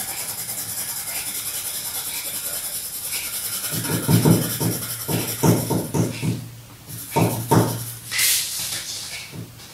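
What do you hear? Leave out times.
Pencil scratching steadily on paper coated with wax crayon as a tree silhouette is shaded in.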